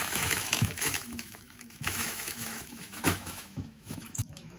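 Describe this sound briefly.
Plastic wrap crinkling and tearing as it is cut with scissors and pulled off a taped cardboard box, in bursts with short pauses.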